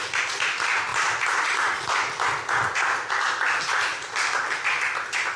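Hands clapping in a steady rhythm, about three to four claps a second.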